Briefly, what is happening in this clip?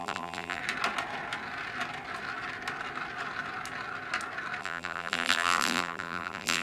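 Plastic marble run.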